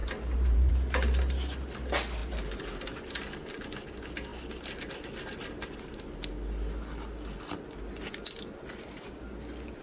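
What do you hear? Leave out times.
Hands scraping toner debris off a Xerox wide-format printer's fuser thermistors over a paper towel: scattered small scratches, clicks and paper rustling.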